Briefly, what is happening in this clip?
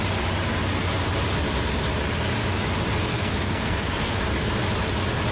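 Dragster engine idling steadily in the pits during a warm-up, a loud, even, low rumble.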